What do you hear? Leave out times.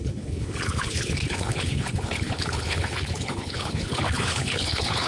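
Water splashing and trickling as a bamboo darki fish trap is lifted out of shallow water among water plants.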